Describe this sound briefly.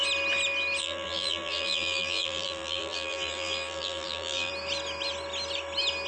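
A crowd of newly hatched chicks peeping continuously in a hatcher tray, many overlapping high chirps, over the steady hum of the incubator.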